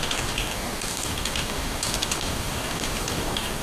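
Computer keyboard being typed on: crisp keystroke clicks coming in short irregular runs.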